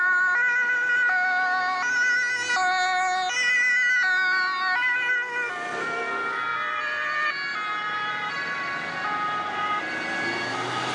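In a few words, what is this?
siren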